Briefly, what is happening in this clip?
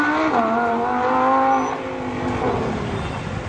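Lamborghini sports car's engine accelerating away hard.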